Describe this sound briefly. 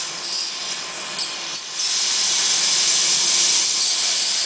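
High-speed dental handpiece with a diamond bur cutting a tooth.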